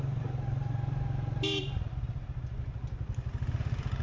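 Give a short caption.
Motorcycle engine running steadily, heard from the rider's seat.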